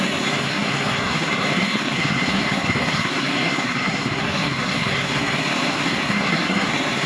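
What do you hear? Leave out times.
Small gasoline engine on a Norwood LumberMate LM29 portable bandsaw mill idling steadily.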